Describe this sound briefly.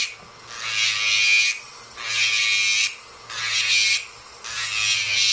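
Handheld rotary tool with a grinding-stone bit sanding the edge of a pine intarsia piece, rounding the square edge over.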